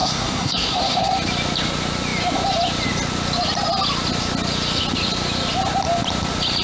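Dawn chorus of birds: short low calls repeated every second or so, over many high chirps and twitters.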